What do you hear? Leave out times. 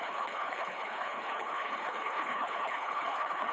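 Honda motorcycle riding at a steady pace: continuous engine running under an even rush of wind and road noise, with a steady whine that drifts slightly in pitch.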